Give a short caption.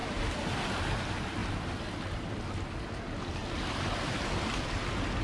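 Steady rushing noise of sea waves washing, with wind rumbling on the microphone.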